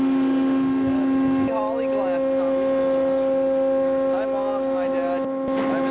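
Steady droning hum of a fishing boat's machinery, one pitched drone with its overtones, shifting slightly in pitch about a second in.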